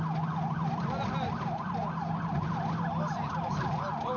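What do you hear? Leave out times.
Ambulance siren in fast yelp mode.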